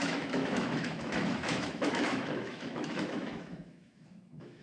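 Hand-cranked raffle ticket drum turning, the paper tickets tumbling inside with a rolling, rustling clatter; it fades out and stops a little under four seconds in.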